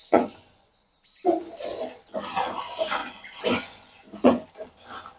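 A wooden spatula scraping and knocking against a stainless steel pot in short, irregular strokes while stirring thick beef liver curry as it fries down (kosha).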